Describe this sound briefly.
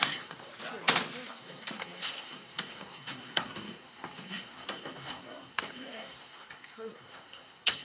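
Irregular knocks and clatters of a podium and folding table being lifted and moved on a stage, over a low murmur of people talking in the room.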